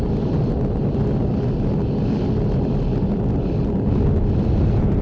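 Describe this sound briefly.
Jet aircraft in flight.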